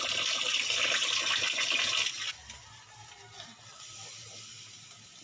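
Fish grilling over an open wood fire: sizzling and crackling, loud for about three seconds, then a quieter steady sizzle.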